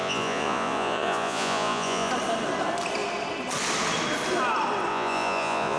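Echoing badminton hall: sharp racket hits on shuttlecocks and short sneaker squeaks on the court floor, over a steady murmur of voices.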